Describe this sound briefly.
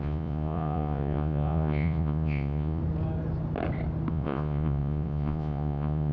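Tennis court sound between points: a steady low hum throughout.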